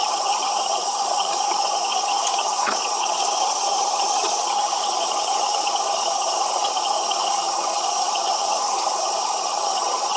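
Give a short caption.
Bathroom tap running steadily into the sink while a face is washed under it.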